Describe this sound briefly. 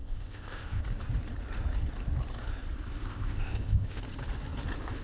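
Wind buffeting an action-camera microphone on a mountain bike descending a dirt trail, over the rumble of knobby tyres rolling on dry, loose dirt. A few short knocks and clatters from the bike come through as it goes over bumps.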